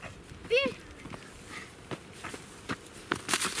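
Scattered footsteps and small clicks of people walking on a sandy, stony path, with one short voice-like sound that rises and falls in pitch about a second in.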